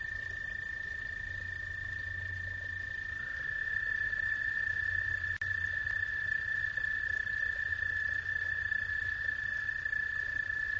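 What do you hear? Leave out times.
Pond frogs giving long, steady trills.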